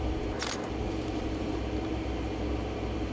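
A camera shutter firing once, a quick double click about half a second in, over a low steady hum.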